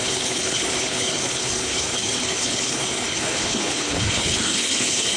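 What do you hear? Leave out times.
K'nex motor and plastic gear train driving the chain of a home-built camera dolly, running steadily at slow speed.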